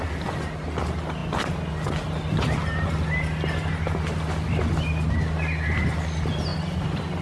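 Footsteps of a person walking along a dirt path, with irregular sharp clicks, the loudest about one and a half seconds in, over a steady low hum. A few faint high chirps come in the middle.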